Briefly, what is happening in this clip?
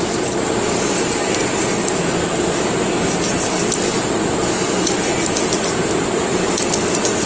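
Cleaning-rod brush scrubbing back and forth through the chambers of a nine-shot .22 revolver cylinder, in irregular runs of short, light scratching strokes that come and go. Under it runs a steady background rush of noise.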